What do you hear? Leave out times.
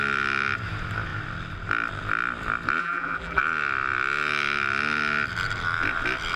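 Snow bike's dirt-bike engine heard from the rider's helmet, revving up and falling back again and again as it is ridden hard through the gears, with a steady high whine alongside.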